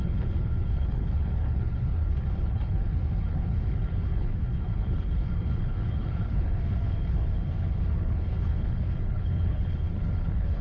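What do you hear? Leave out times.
Boeing 777-200 airliner heard from inside the cabin: a steady, deep rumble of engines and airflow.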